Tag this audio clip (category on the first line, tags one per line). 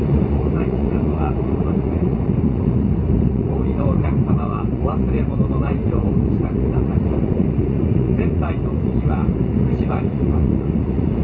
Soundscapes > Other
announcements
Hayabusa
japan
sendai
shinkansen
train